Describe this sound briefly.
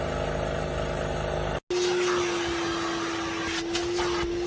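Detailing brush scrubbing a foamed steering wheel: soft, quick rubbing strokes.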